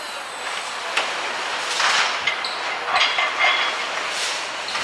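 Metal parts being handled at a hydraulic workshop press: a few knocks and clinks, one of them briefly ringing, over a steady background hiss.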